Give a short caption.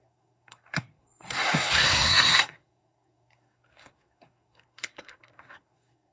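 Cordless drill-driver backing out a top-cover screw on a chainsaw.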